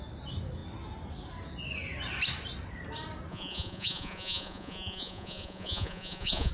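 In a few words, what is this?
ultramarine grosbeak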